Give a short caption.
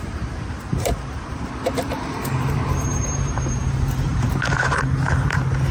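Milwaukee Fuel brushless vacuum running with a steady low hum while its thin adapter tube is worked down a spark plug tube, sucking out loose crud.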